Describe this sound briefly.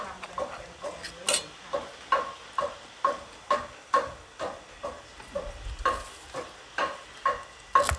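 Kitchen knife chopping vegetables on a wooden cutting board.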